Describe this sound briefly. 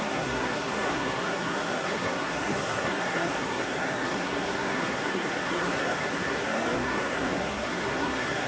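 Willemin-Macodel 408MT CNC mill-turn machine running a cutting cycle behind its closed door, flood coolant spraying against the window: a steady machine wash with faint spindle tones.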